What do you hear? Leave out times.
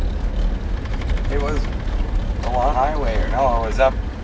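Steady low rumble of a Chevrolet pickup truck driving, heard inside the cab.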